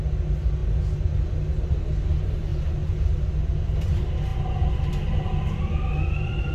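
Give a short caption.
Dubai Metro train running along, heard from inside the carriage as a steady low rumble.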